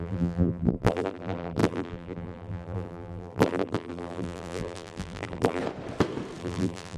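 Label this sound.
fireworks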